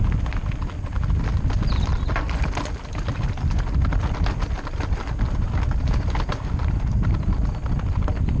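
Mountain bike clattering over rough, rocky trail: many irregular sharp knocks and rattles from the bike and tyres hitting stones, over a constant low rumble of bumps and wind on the mounted camera's microphone.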